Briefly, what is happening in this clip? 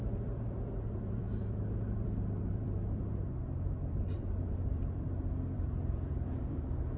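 Car engine and road noise heard from inside the cabin while driving: a steady low rumble.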